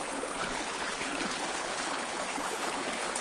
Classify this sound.
Soundscapes > Nature